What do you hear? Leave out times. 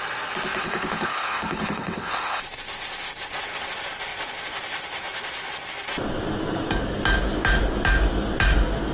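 Hand hammer striking the red-hot jaws of farrier hoof nippers on a steel anvil horn, quick runs of sharp blows to close the gap between the cutting blades.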